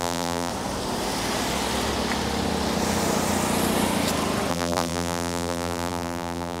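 A car driving past on a wet street, growing louder to a peak in the middle and then easing off, over a steady hiss of falling rain.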